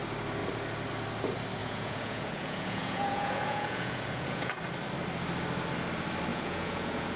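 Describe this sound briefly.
John Deere 2038R compact tractor's diesel engine running steadily, its speed rising and falling at times.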